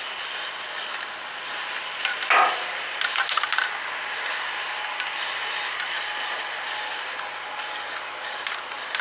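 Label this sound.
spray paint can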